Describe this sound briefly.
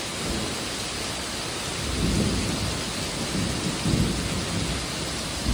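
Heavy rain pouring down steadily.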